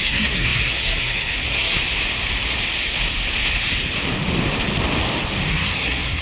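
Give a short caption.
Wind rushing over a camera microphone held outside a moving car, with the car's road and engine rumble underneath.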